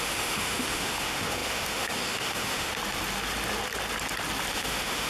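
Canoe paddles dipping in pond water: a steady hiss with scattered light drips and splashes, heard as short ticks every second or so.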